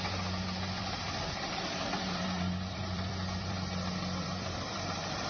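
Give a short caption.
Rice combine harvester's engine running steadily under load, with the cutting header and threshing machinery working as it cuts through rice.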